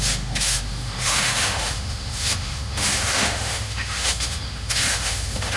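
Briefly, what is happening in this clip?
Steel mason's trowel scraping and knocking on wet cement mortar and concrete blocks: repeated short scrapes and taps.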